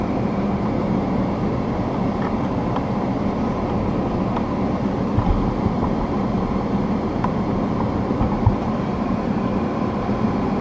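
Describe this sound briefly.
Steady drone of an electric box fan running as a fume extractor, drawing air through a flexible duct while a toaster oven heats circuit boards. A few faint ticks.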